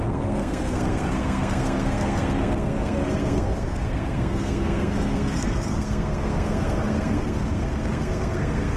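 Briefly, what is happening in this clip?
KTM 690 SMC R's single-cylinder four-stroke engine pulling hard on track, its revs climbing and dropping back again and again through the gear changes. Heavy wind noise on the helmet microphone runs under it.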